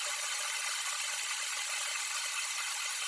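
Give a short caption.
Metal lathe turning a rusty steel bar, the cutting tool peeling it down to bright metal.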